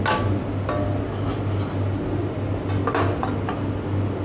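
A spatula and a steel serving plate knocking against a non-stick tawa as a cooked chilla is lifted off: about four sharp metallic knocks, some with a brief ring.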